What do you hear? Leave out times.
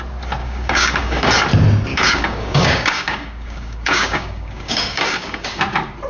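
Irregular metallic clinks, knocks and scrapes of hands and tools working at an exhaust pipe joint under a car, fitting bolts through the pipe.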